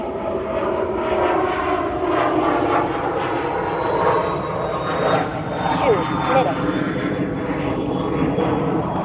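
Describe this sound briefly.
Twin electric motors and propellers of an E-flite EC-1500 radio-controlled cargo plane making a pass.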